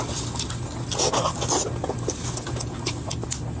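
Noisy close-miked eating: a run of short wet clicks from chewing and lip smacking, with brief grunt-like mouth sounds near the start and about a second in.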